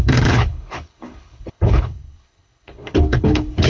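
Heavy wood-burning stove of about 70 kg being shifted and set down on bricks on the floorboards: a string of thuds and knocks with scraping, one more thump about one and a half seconds in and a burst of knocks near the end.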